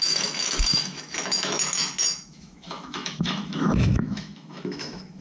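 A metal thread-cutting tool from a tap seat replacement kit is turned by hand to back it out of a wall tap body. Metal scrapes and clinks with a ringing ring for about two and a half seconds. A couple of sharp knocks follow a little later.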